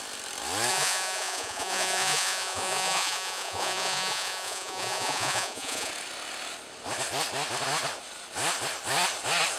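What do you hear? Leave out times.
Stihl MS 180 C two-stroke chainsaw limbing a felled tree.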